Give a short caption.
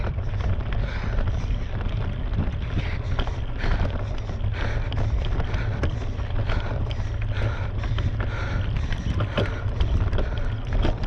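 Wind rumbling on a GoPro action camera's microphone during a mountain-bike ride over rough desert dirt, with frequent small clicks and rattles from the bike and tyres.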